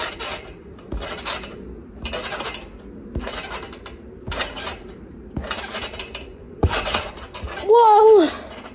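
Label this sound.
trampoline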